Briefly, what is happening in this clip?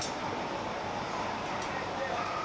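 Steady din of a busy food stall: a constant background rumble mixed with indistinct chatter from the crowd.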